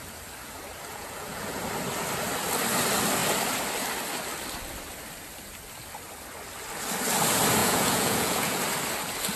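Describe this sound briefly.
Ocean surf: four waves break in turn, the last two close together, each swelling up and falling back into the steady hiss of washing water.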